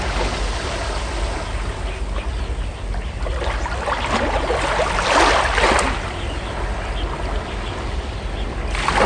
Birds singing, Chicken sounds, Small fishing port, Small beach, Waves and tides
Zoom H2n MS+XY